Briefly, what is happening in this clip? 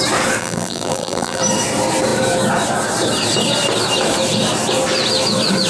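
Birds chirping faintly.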